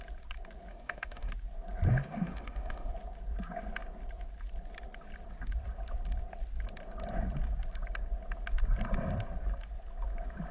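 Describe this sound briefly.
Muffled underwater sound picked up by a submerged camera.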